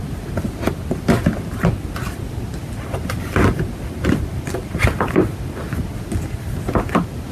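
Softcover paper doll books being handled: scattered soft taps, slaps and rustles as books are lifted off a stack and set down, the sharpest one about halfway through.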